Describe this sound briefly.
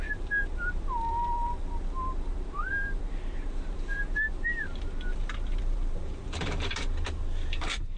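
A person whistling a short, wavering tune over the low rumble of a car.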